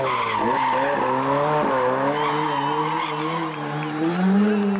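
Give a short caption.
Ford Sierra Cosworth rally car's turbocharged four-cylinder engine revving up and down repeatedly as the car slides through a bend.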